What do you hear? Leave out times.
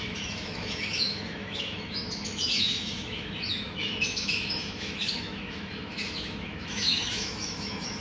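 Dense chorus of caged small parrots and finches chirping and squawking over each other without a break, with a steady low hum underneath.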